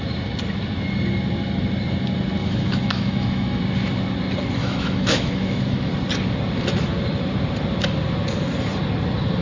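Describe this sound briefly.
A steady low rumble of background noise, with scattered small clicks and taps over it.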